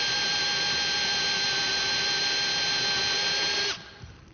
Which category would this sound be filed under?
Sound effects > Other mechanisms, engines, machines